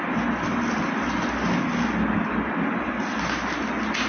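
Shiny plastic gift wrap crinkling as a small gift box is pulled open by hand, over a steady background noise.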